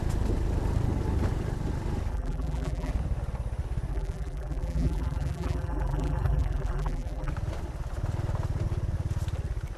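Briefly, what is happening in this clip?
Motor scooter engine running at low, steady revs as it rides a rough dirt track, with scattered knocks and rattles from the bumps.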